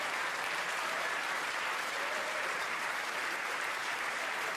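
Large hall audience applauding steadily after a punchline, with some faint voices among the clapping.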